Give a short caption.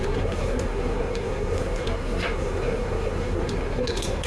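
Hand work on a dismantled Stihl MS 250 chainsaw.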